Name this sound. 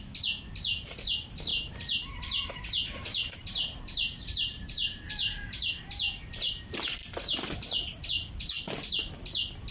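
animal call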